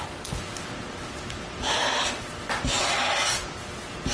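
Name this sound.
marker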